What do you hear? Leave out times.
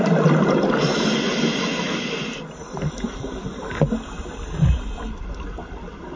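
A scuba diver breathing through a regulator, heard underwater.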